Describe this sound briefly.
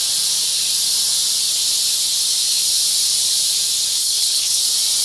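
Steady high-pitched hiss of a forest insect chorus, unbroken and even.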